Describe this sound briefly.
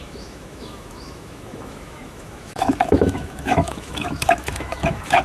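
Metal spoon scraping and clinking against the inside of a glazed clay mortar while stirring a chili dip.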